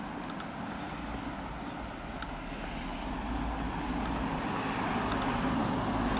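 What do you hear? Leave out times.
Road traffic noise, a steady low rumble and hiss of passing cars that slowly grows louder.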